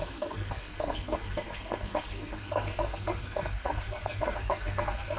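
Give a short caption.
Water bubbling continuously in quick, irregular little pops over a steady low hum.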